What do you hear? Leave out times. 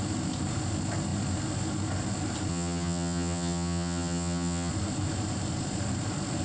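Hotpoint heat pump tumble dryer running: a steady low drone from its drum and fan motors with a constant high whine and a few faint ticks.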